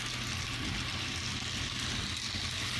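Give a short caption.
N-scale model diesel locomotive running on its track loop: a faint, steady running noise from its small electric motor and wheels on the rails, with a low hum underneath.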